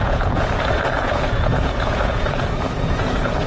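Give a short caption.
Wind buffeting the microphone over a steady rumble and scattered small rattles from moving along a track.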